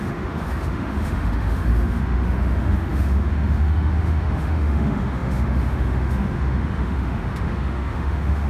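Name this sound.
fountain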